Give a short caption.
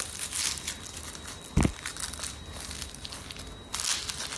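DNIPRO Gen2 tourniquet being tightened on an upper arm: the strap rustles and scrapes as it is pulled and the windlass is turned and secured.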